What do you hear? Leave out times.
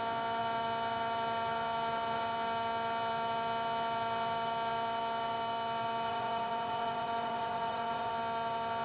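Hardinge AHC turret lathe running at high spindle speed for a small drill, giving a steady, unchanging high-pitched machine whine.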